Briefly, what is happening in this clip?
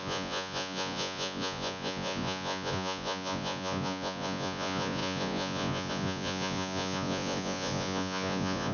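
Steam locomotive starting away with a train: steam hissing.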